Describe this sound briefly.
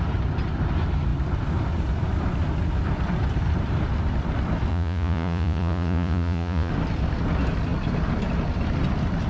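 Steam traction engine running as it drives slowly past, a steady, loud mix of engine and exhaust noise with no distinct beats.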